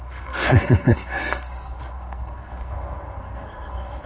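A man laughing briefly: three quick voiced bursts about a second in, then a quiet outdoor background with a faint, thin high tone.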